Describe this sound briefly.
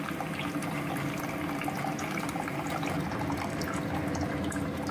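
Keurig K-Supreme coffee maker running a rinse-pod cleaning brew: a thin stream of hot water splashes into a plastic measuring cup over the machine's steady hum. It grows slightly louder as it goes.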